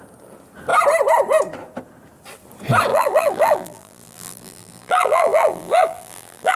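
A dog barking in four quick bouts of several barks each, with short pauses between them.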